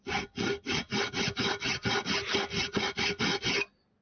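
Flat hand file rasping across the edge of an aluminium workpiece held in a bench vise, in quick, even back-and-forth strokes about four a second that stop just before the end.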